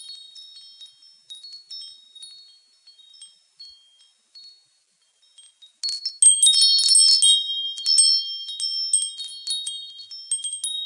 After 12 years it was time to contribute to this wonderful website. Some recordings of my mother's wind chimes.
They are wooden, metal, or plastic and i recorded them with a sm7b, focusrite preamp. unedited and unprocessed, though trimmed.
I'll try to record them all.